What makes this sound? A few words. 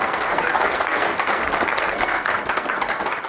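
applause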